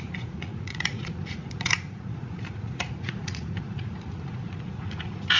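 Kitchen shears snipping and cracking through king crab leg shell: a scatter of sharp clicks and crunches, with a louder, longer burst a little before the end.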